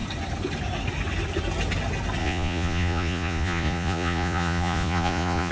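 Water pouring from a stone wall spout into a small basin, a steady splashing that grows a little louder.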